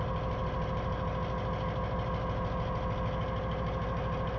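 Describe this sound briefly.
Diesel locomotive No. 1503 rumbling steadily underway, heard from on top of its hood. A steady whine runs through the rumble.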